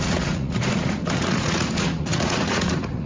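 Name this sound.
plastic packaging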